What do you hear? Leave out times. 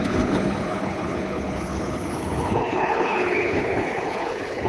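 Koleje Wielkopolskie EN76 (Pesa Elf) electric multiple unit coming into the station.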